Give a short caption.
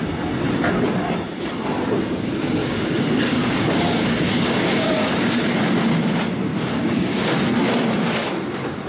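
Loaded intermodal container wagons of a freight train rolling steadily past at close range. The wheels rumble on the rails, with repeated clicks as they run over the rail joints.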